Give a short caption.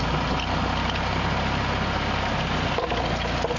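Massey Ferguson 135 tractor engine running steadily while driving a Ferguson potato spinner through the soil.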